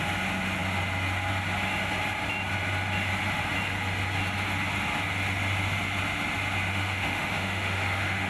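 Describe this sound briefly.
Kubota DC-70 Plus combine harvester's diesel engine and machinery running steadily under load, a low drone that rises and falls in a slow regular beat under a dense mechanical clatter.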